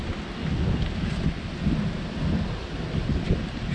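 Wind buffeting the camera's microphone outdoors, a low, uneven rumble with no distinct events.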